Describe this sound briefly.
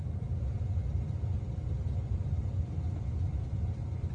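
Steady low background rumble.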